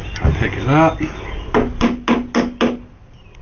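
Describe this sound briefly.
Cordless drill driving screws into the wooden landing board of a top bar hive.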